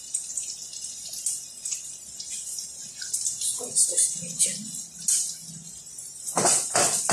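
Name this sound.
frying pan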